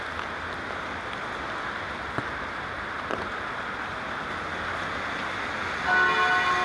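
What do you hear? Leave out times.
Cars passing on a rain-soaked road, their tyres hissing through the water.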